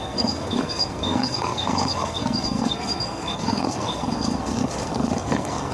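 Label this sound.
dog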